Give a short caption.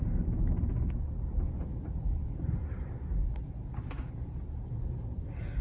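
Low steady rumble heard inside a Tesla Model S cabin as the car creeps slowly in reverse.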